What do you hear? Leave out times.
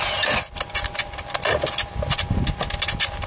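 Cordless drill driving screws into pine boards in several short runs, among sharp knocks and clatter of boards being handled and fitted.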